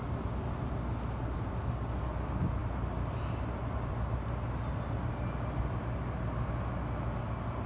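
Low, steady engine drone that holds at one even pitch without revving.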